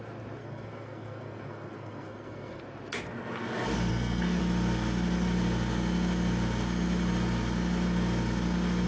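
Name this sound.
lathe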